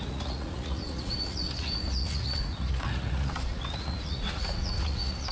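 Footsteps of a monk in straw sandals walking up a forest trail: a few soft, sharp steps over a steady low outdoor rumble, with a high, thin chirping note repeating in the background.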